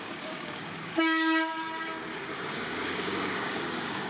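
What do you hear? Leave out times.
Vehicles in a slow convoy driving past over cobbles, with horns honking.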